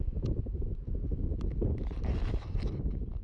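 Wind buffeting a small camera microphone: a loud, uneven low rumble, with a few sharp knocks or clicks along the way.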